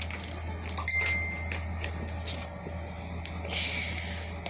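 Scattered light clicks and taps on a hard plastic three-tier cat ball-track toy as kittens bat at it and its balls. About a second in comes the loudest, a click followed by a short ringing ping, and a steady low hum lies under it all.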